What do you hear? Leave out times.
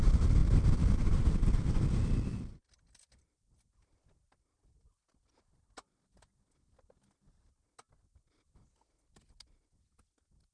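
Wind buffeting and road rumble on a helmet-mounted camera while riding an electric motorcycle.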